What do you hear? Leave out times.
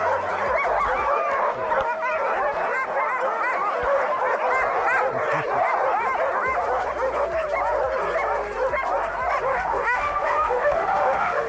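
A large pack of harnessed sled dogs barking and whining all at once, many voices overlapping in a continuous chorus with pitches rising and falling. It is the typical clamour of sled dogs hitched up and eager to run before the sleds set off.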